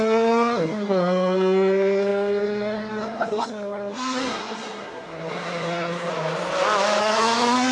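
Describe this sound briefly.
Rally cars passing one after another at full throttle, each engine revving hard up through the gears with quick upshifts, the pitch climbing and breaking again and again. Tyre noise rises from the road as they go by.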